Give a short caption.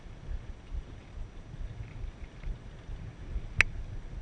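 Water washing against the hull of an Enterprise sailing dinghy under way, with wind rumbling on the microphone in uneven gusts.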